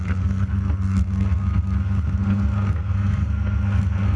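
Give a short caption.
Outboard engine of a J Hydro racing hydroplane running hard at a steady pitch during a race, heard from onboard, with water and wind rushing past the hull.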